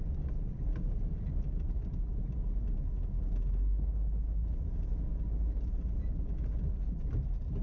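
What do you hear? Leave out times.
A four-wheel-drive vehicle crawling slowly over a rocky dirt trail: a steady low engine and drivetrain rumble, with scattered short knocks and clicks from stones and suspension.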